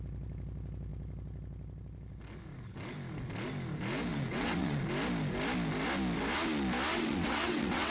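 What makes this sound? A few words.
motorcycle exhaust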